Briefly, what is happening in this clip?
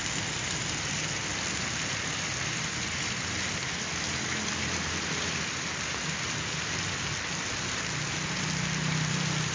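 Very heavy rain pouring down onto a flooded road, a loud steady hiss.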